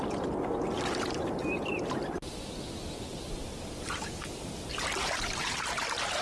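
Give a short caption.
Steady flowing water like a stream runs through the first two-thirds.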